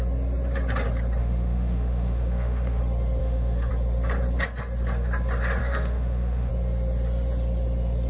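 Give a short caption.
Hitachi Zaxis 110 excavator's diesel engine running steadily, with a steady higher hum above it. Frequent short clicks and knocks come through as the bucket works through grass and brush.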